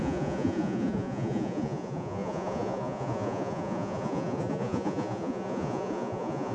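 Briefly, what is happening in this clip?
Freight train of tank wagons passing at speed close by: a continuous loud rumble with wheels clicking over rail joints.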